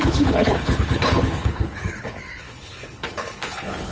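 Honda CD70 motorcycle's small single-cylinder four-stroke engine running with a quick, even putter, fading away over the first two seconds as the bike pulls off; then only faint background with a few light clicks.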